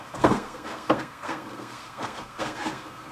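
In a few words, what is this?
scissors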